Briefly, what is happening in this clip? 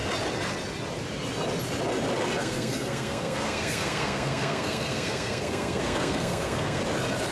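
Freight train cars rolling past steadily, with the wheels clicking over rail joints.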